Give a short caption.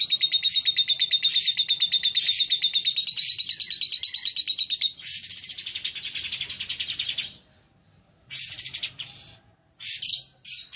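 Fischer's lovebird chattering in its long rapid trill (ngekek).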